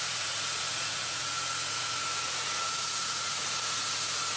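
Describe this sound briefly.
A 1994 Ingersoll-Rand T3W drill rig's engine runs steadily and loudly, with a steady high whine over it, while the hydraulics lower the mast.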